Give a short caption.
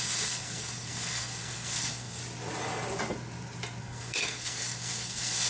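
Wooden spatula scraping fried kimchi from a frying pan into a glass pot.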